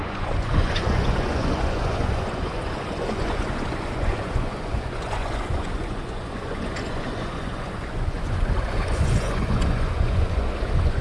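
Strong wind buffeting the microphone in uneven gusts, over small sea waves washing and lapping against shore rocks.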